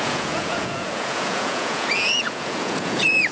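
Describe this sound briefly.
Small waves breaking and washing through shallow water, a loud steady rush of surf. A few short high-pitched cries rise and fall over it.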